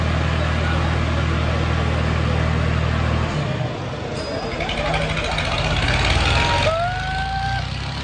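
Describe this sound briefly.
Tractor diesel engines running hard as a Swaraj 855 and an Arjun 555 pull against each other, with crowd voices behind.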